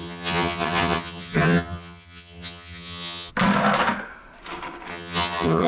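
Small metal magnetron parts clinking and rattling together as they are scooped up and handled by hand on a metal plate, many quick light clicks.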